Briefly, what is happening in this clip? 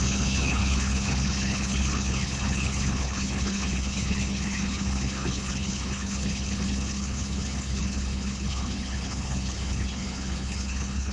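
Kubota L5018 tractor's diesel engine running steadily while pulling a rotary tiller through mud, growing gradually fainter as the tractor moves away.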